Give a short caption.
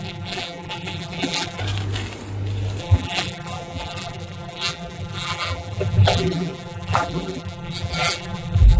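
Silicone spatula scraping thick almond-flour cake batter out of a glass bowl into two parchment-lined cake pans: faint soft scrapes and light taps, with a few dull knocks. A low hum pulses evenly underneath.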